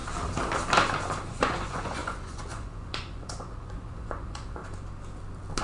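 Scattered light clicks and brief rustles from trading cards and their packaging being handled, over a low steady hum.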